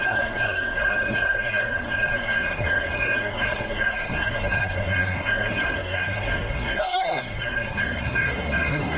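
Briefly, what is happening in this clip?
Level crossing bells ring rapidly and steadily.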